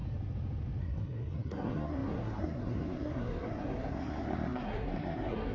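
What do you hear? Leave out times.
ATV engine running as the quad is ridden, its pitch rising and falling with throttle.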